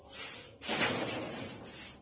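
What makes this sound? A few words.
broom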